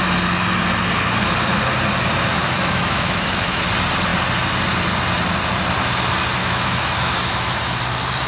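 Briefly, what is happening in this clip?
Kubota M6040SU tractor's diesel engine running steadily under load while it drives a rotary tiller churning through dry soil.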